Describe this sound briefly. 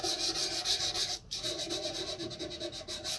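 Soft pastel being rubbed across paper in fast back-and-forth strokes, a steady scratchy hiss broken by a few short pauses.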